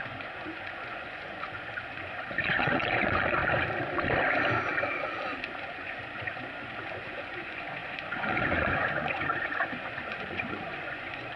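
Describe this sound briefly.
Scuba diver breathing through a regulator underwater.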